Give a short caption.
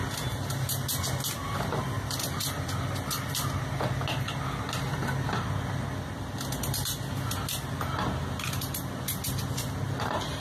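Kitchen knife slicing raw potatoes held in the hand, giving irregular clicks and taps as the blade cuts through and slices knock into a plastic bowl, over a steady low hum.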